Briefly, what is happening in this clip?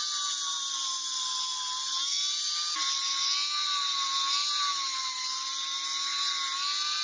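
A few scattered scrapes and clicks.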